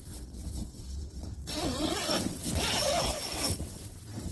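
Nylon tent zipper being pulled along its track, a rasping run that starts a little under two seconds in and lasts about two seconds.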